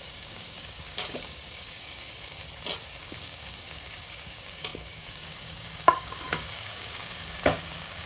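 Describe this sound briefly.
Potato wedges frying in hot oil with tomatoes and spices in a metal wok: a steady sizzle broken by about eight sharp metal clinks as pieces go into the pan and the steel spatula knocks against it.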